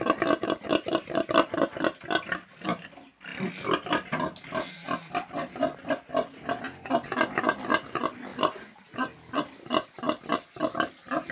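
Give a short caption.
Pigs grunting.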